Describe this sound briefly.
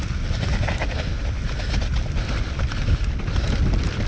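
Mountain bike descending fast over dirt singletrack: a steady rumble of wind buffeting the helmet or chest camera's microphone, with many quick clicks and rattles from the tyres and bike over roots and ruts.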